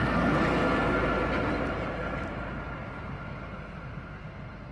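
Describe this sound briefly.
Geismar VMT rail water jetter approaching with its diesel engine running.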